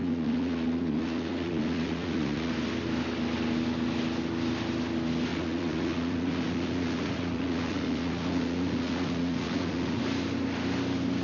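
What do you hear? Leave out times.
Sea-Doo GTX 170 personal watercraft's three-cylinder Rotax engine running at a steady cruise, with water hissing along the hull.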